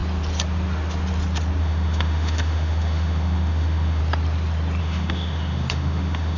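Knife whittling a wooden stick to a point: a handful of short, irregular scraping clicks as the blade shaves the wood, over a steady low hum.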